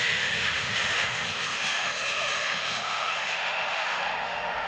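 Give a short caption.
Boeing 737-800's CFM56-7B turbofan engines on final approach.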